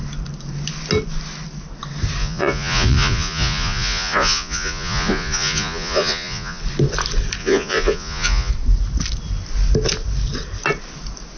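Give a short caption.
Steel ladle clinking and scraping against stainless steel plates and a cooking pan as rice and chicken curry are served. Scattered sharp knocks.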